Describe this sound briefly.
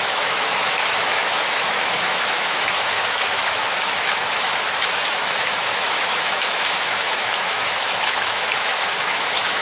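Steady rain falling: an even hiss with scattered individual drops ticking through it.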